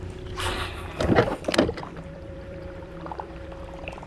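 Electric bow-mounted trolling motor humming steadily, with a few loud splashes about a half to one and a half seconds in as a hooked bass thrashes at the surface.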